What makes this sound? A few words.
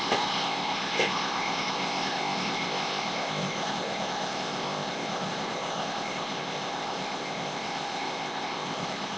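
meat grinder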